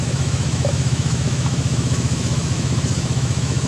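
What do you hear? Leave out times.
A steady low mechanical hum over an even hiss, unchanging throughout, like a running engine heard nearby.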